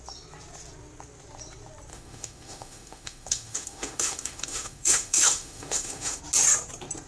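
A steel spatula scraping and clinking against an aluminium kadhai as thick masala paste is stirred. Faint at first, then a run of sharp scrapes and knocks from about three and a half seconds in, loudest in the second half.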